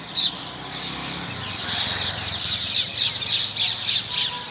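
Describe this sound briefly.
A big flock of parrots roosting in trees.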